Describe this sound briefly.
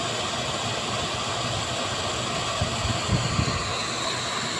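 Kanazawa portable evaporative air cooler running, its fan giving a steady hiss of moving air.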